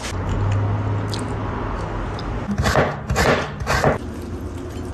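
Food being chopped: three sharp chops about half a second apart, a little after halfway through, over a faint low hum.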